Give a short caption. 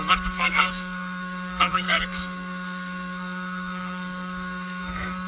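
Steady electrical hum made of several fixed tones, the strongest one low.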